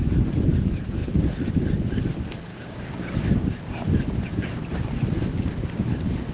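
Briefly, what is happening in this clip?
Wind on the microphone and choppy water lapping, a steady rushing noise.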